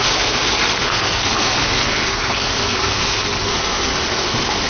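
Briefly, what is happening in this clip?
Steady trickle of running water in a garden pond.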